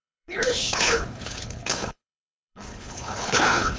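Fingerboard clacking on wooden ramps and floor, a few sharp clicks with brief voices, cut twice by short dead-silent dropouts.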